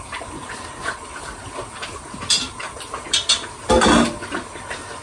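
Kitchen handling noises: scattered light clicks and taps, with one louder clatter about four seconds in.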